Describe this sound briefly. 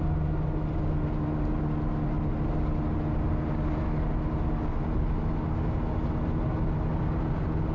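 Porsche 911 SC's air-cooled flat-six engine running steadily while the car is driven, heard from inside the cabin along with road rumble.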